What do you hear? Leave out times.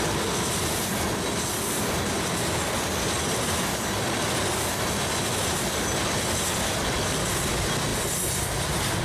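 A freight train of tank cars rolling past close by: the steady rumble of steel wheels on rail, with clicking as wheels cross rail joints and a thin, steady wheel squeal.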